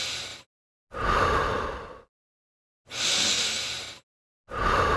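A person breathing deliberately and audibly, alternating breaths in and out. Each breath lasts about a second, with total silence between them: four breaths in all, the first already under way as the sound begins and the last trailing off just after it ends.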